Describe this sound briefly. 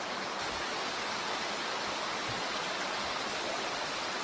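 A pondless waterfall with water spilling steadily over stone ledges and running through a shallow rocky stream bed.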